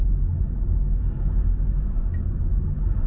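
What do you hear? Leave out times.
Steady low rumble of a car driving slowly along a street, its road and engine noise picked up from the car itself, with a few faint clicks.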